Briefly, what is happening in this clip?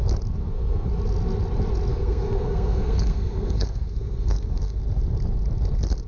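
Wind buffeting a bicycle-mounted GoPro's microphone at racing speed, over a steady rumble of road-bike tyres on pavement, with scattered short clicks.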